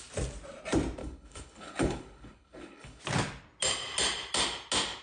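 Hand hammer striking repeatedly, about a dozen blows, while working molding off a kitchen cabinet. The last five blows, near the end, come quicker and sharper.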